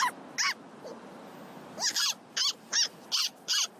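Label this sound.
puppy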